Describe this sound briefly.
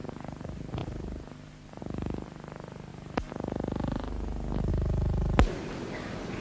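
Low hum and rumble of an old recording, swelling and fading a few times.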